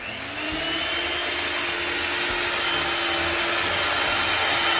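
Handheld electric mixer switching on and running steadily, its beaters whirring through egg-yolk, sugar and butter cake batter in a stainless steel bowl. The motor's pitch rises as it spins up in the first half-second, then holds steady.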